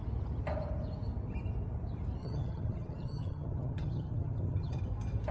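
Small birds chirping over a steady low rumble, with two short ringing clinks, about a second in and near the end, from the flag's clips being handled at the metal flagpole.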